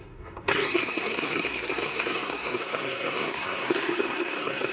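Food processor switched on under a second in, its motor spinning up quickly and then running steadily with a whine as the blade chops slices of bread into breadcrumbs.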